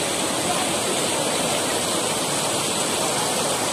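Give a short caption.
Steady rushing of muddy floodwater pouring over a submerged low road causeway.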